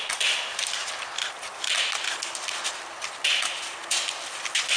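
Scattered airsoft gunfire: irregular sharp pops and clicks, several with a short hissing burst.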